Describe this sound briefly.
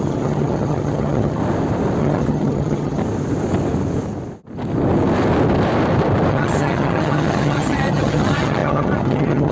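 Wind rushing loudly over the microphone while riding in the open on the back of a moving truck.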